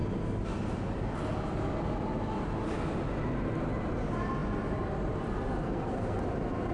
Oldenburg Hbf - main station walk
short walk through Oldenburg main station, starting at the main entrance hall
(Sony PCM D50, DPA4060)